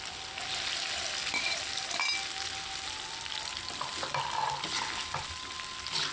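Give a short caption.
Shrimp balado frying in chili paste in a pan: a steady sizzle.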